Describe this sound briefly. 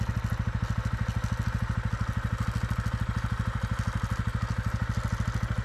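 TVS Ronin 225's single-cylinder engine running steadily in a higher gear, with a rattling 'kar kar' noise from the drive chain as it runs round the front sprocket. This chain noise appears only in the higher gears, and the owner takes it for a fault that other Ronin owners share.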